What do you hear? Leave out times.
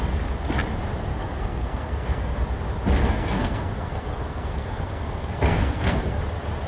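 Model railway turntable rotating.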